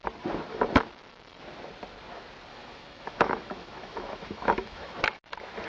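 Irregular footsteps and knocks of a person moving quickly through a house, with handheld camera handling noise; the sound cuts out briefly a few times.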